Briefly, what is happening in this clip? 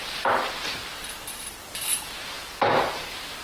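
Engine parts and tools being handled at a workbench: a few knocks.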